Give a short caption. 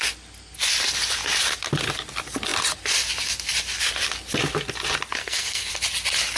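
Zipped plastic bag of paydirt being shaken and kneaded to mix it.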